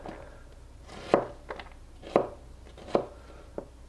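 Chef's knife dicing a halved onion on a plastic cutting board: the blade cuts through the onion in sharp strokes that tap the board, about one a second and unevenly spaced.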